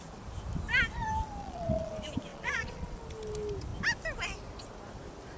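Sheep bleating: several short, quavering calls, the loudest about half a second in, with a long, slowly falling whine running beneath them from about a second in to three and a half seconds in.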